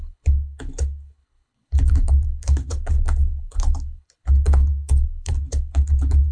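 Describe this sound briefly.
Typing on a computer keyboard in three quick runs of keystrokes, each keystroke a short click with a low thud. A pause follows.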